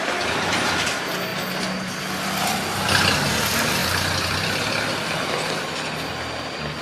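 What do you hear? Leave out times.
Old dump truck's engine running with a steady low drone.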